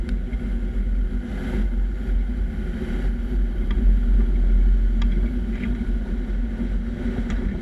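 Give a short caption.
Nissan Patrol Y60 driving on a dirt road, heard from under the chassis.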